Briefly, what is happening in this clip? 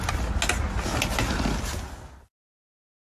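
Screwdriver working the screws of a plastic cup holder in a car's centre console: scattered small clicks and scrapes over a low hum.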